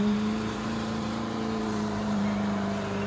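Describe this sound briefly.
Pulling truck's engine at full throttle under load while dragging the weight sled.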